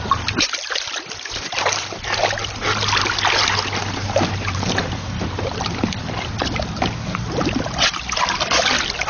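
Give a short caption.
Water splashing and sloshing in a plastic kiddie pool as a large dog paws and dunks its head to fish a rock off the bottom, with many short splashes throughout.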